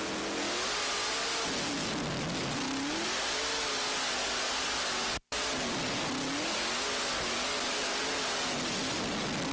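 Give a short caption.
Dirt late model stock car's V8 engine running hard, heard very loud from inside the car.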